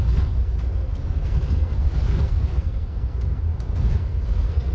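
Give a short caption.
Steady low rumble of a sightseeing bus on the move, heard from on board: road and engine noise with a few faint rattles.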